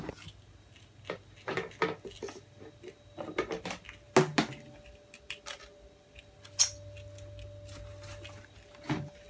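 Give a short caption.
Scattered, irregular clicks and rustles, with a faint steady hum underneath.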